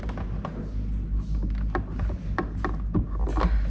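Light, scattered plastic clicks and knocks as a replacement LG water filter cartridge is pushed and twisted into its housing in an LG refrigerator.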